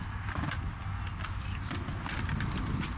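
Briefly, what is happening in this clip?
Skateboard wheels rolling on concrete, with repeated sharp clacks of boards hitting the ground.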